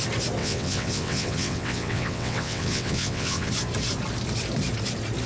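Stiff plastic scrub brush scrubbing wet yakogai sea snail meat on a plastic cutting board, in quick back-and-forth strokes about four a second.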